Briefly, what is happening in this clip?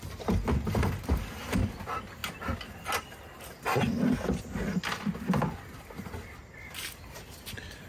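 Irregular light knocks and thuds.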